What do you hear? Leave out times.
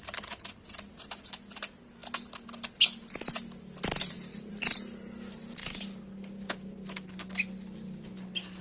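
Blue nuthatch (rambatan doraemon) calling.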